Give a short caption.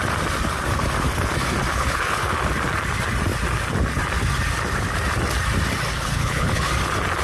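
Wind buffeting the microphone over the running of a motorbike ridden along a rough dirt road.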